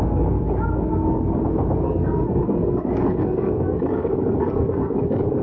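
Running sound of a Shizuoka Railway 1000 series resistance-controlled stainless-steel electric train, heard from inside the car: a steady loud rumble of wheels, running gear and motors, with a faint tone slowly rising in pitch.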